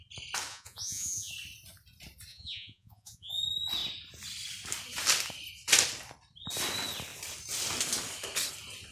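Bird chirps now and then, short high calls with a falling end, over close rustling and knocks; a sharp knock about five and a half seconds in is the loudest sound.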